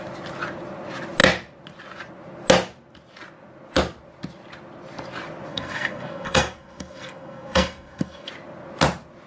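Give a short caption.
Soft enriched bread dough slapped down hard onto a silicone baking mat during hand kneading.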